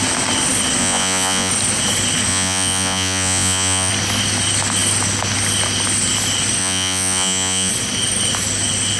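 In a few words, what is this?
cricket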